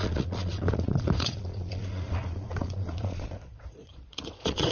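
A blunt blade cutting and tearing through the tape and cardboard of a parcel box, in a run of short rasps and clicks with a sharper snap about a second in.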